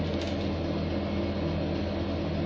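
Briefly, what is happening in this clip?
Steady low mechanical hum of a running appliance or fan motor, even in level throughout.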